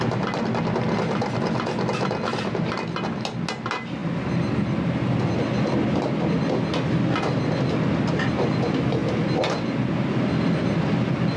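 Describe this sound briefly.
Commercial kitchen work.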